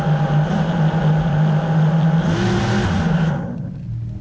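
FPV quadcopter's motors and propellers whining at a steady pitch under throttle, with a burst of louder hiss about two and a half seconds in; the sound drops away near the end.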